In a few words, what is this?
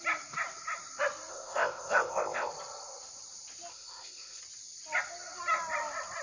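dog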